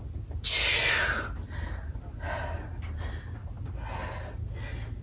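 A woman breathing hard from the exertion of weighted squats. There is one loud, airy exhale about a second in, then a run of quieter breaths in and out.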